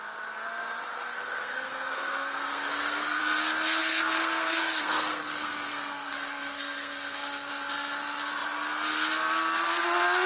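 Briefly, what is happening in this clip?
Sport motorcycle engine at track speed, heard from the bike itself. The revs rise and fall through the corners.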